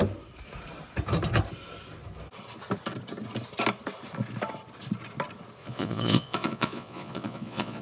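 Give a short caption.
Scattered light clicks, taps and rattles of a Kohler Duostrainer kitchen sink strainer's metal rings and nut being handled and fitted onto the strainer body.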